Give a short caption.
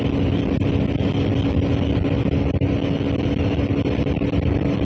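Motorcycle riding at speed, heard from the rider's seat: dense rushing wind noise on the microphone over a steady engine hum.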